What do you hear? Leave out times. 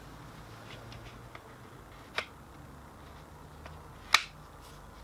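Two sharp clicks.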